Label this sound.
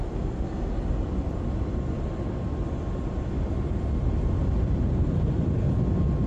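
jet airliner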